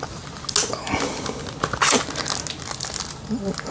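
A CD's packaging being handled: small rustles and ticks, with two sharp clicks about a second apart near the start and middle.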